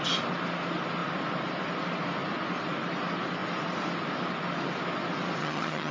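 Steady background hum with an even hiss at a constant level: room noise, after a brief spoken "ouch" at the very start.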